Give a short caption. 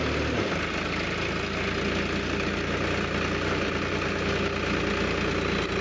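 Sonalika DI-50 RX tractor's diesel engine running under load.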